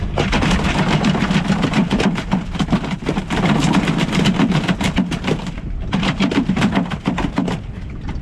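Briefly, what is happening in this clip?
Freshly landed yellowfin tuna thrashing on a fiberglass boat deck, its tail drumming against the deck in a fast, uneven run of knocks.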